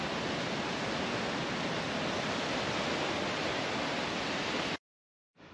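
Rough sea surf breaking on a rocky lava shore, a steady rushing that cuts off sharply about four and a half seconds in.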